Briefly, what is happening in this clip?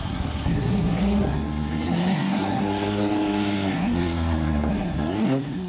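Lifted Dodge Ram pickup's Cummins turbo-diesel revved hard during a burnout, its rear tyres spinning. The revs rise and fall in two long pulls.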